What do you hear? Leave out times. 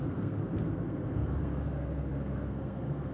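Ford Fiesta being driven, heard from inside the cabin: steady engine and tyre road noise.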